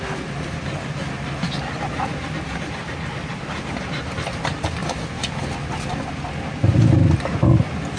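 Nursing mother dog panting, with faint clicking and smacking from puppies suckling. About six and a half seconds in come two short low rumbles, the loudest sounds.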